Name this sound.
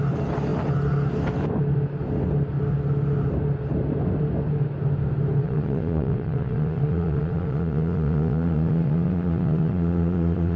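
motorcycle engine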